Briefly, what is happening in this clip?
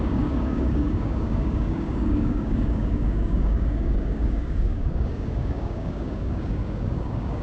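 Street traffic at a city intersection: vehicle engines running and passing in a steady low rumble.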